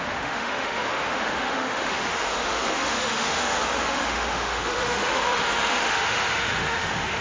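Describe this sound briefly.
Road traffic noise.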